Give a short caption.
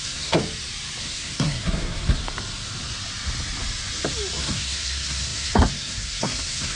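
A car door being opened by its outside handle and swung wide, with several sharp knocks and clicks from the latch and handling. A steady hiss runs underneath.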